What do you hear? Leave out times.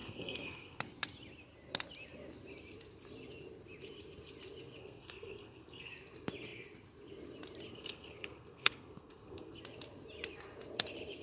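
Small birds chirping and warbling repeatedly, over a steady low rush of wind, with scattered sharp clicks throughout.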